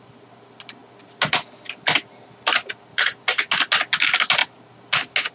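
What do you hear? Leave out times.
Typing on a computer keyboard under a clear plastic cover.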